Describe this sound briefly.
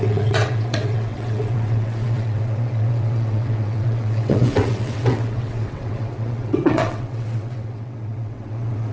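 Metal spatula stirring chicken and potato pieces in an aluminium pot, with scrapes and knocks against the pot.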